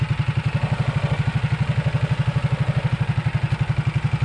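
Small fishing boat's engine running steadily at low speed, a rapid, even low thumping of about a dozen beats a second.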